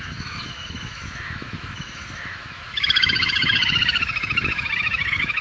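Little grebe giving its rapid whinnying trill, which starts about halfway through and runs on, loud and fast-pulsed. Before it come faint, short high calls, over low splashing of water.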